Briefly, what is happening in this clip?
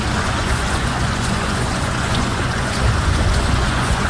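Shallow river flowing steadily over and around rocks, a constant rushing of water.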